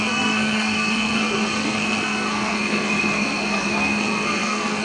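Electric stand mixer running steadily on medium speed, beating cake batter: a constant motor hum with a high whine over it.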